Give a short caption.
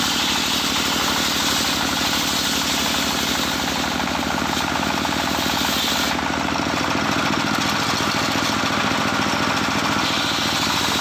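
Homemade belt-driven circular saw bench ripping a plank of teak heartwood, the blade's cutting whine over the steady running of the drive.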